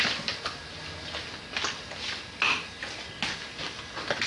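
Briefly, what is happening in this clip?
Hands squeezing and turning raw chicken drumsticks and thighs in a plastic bowl to rub in seasoning: soft wet squelches and scattered small clicks.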